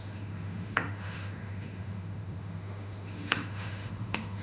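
Kitchen knife slicing through a peeled potato and knocking on a bamboo cutting board: three sharp knocks, one about half a second in and two close together near the end, over a steady low hum.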